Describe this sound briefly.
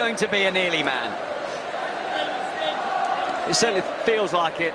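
Boxing arena sound: crowd noise and voices, with occasional short thuds of gloved punches landing.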